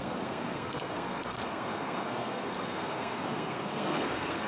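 Steady rushing of a shallow, rocky mountain river, with a few sharp clicks about a second and one and a half seconds in.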